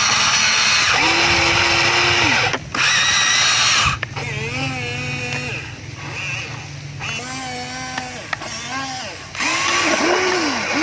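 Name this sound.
RC excavator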